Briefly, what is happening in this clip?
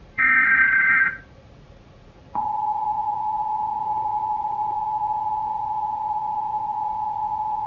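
Emergency Alert System Required Monthly Test played through a television's speaker.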